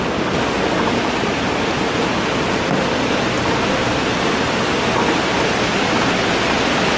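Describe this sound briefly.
Steady rain falling, an even hiss with a few sharp taps.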